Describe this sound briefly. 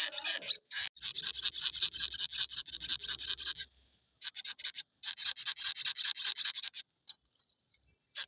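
Plastic trigger spray bottle pumped rapidly, spraying diesel.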